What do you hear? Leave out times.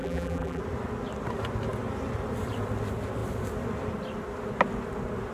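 Honeybees buzzing in a steady, continuous hum around an opened hive as its brood frames are lifted out.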